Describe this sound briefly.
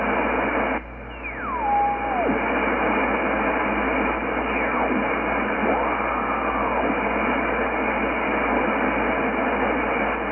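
Shortwave static from a Yaesu FTdx10 transceiver being tuned in upper sideband across the 17.9 to 18 MHz aeronautical band: a steady, muffled hiss.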